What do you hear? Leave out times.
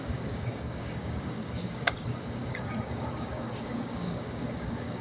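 Mostly quiet, with faint chewing close to the microphone and a few soft clicks.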